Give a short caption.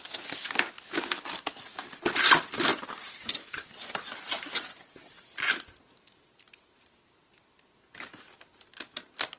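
Cardboard packaging being handled and pulled apart: irregular rustling, scraping and tearing of cardboard, with sharp clicks of hard plastic toy parts knocking as they are lifted out.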